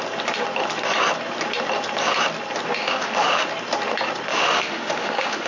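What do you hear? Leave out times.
Metal shaper running.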